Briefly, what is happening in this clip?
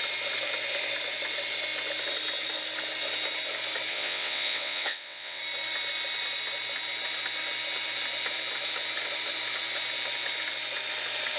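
Electric die grinder (rotary tool) running at high speed with a steady high whine, its bit cutting into a rubber stopper that turns in a running lathe.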